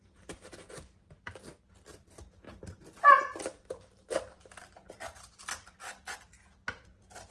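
Chef's knife slicing through a raw bell pepper on a plastic cutting board: irregular crisp crunching cuts through the flesh. A brief pitched sound about two and a half seconds in is the loudest moment.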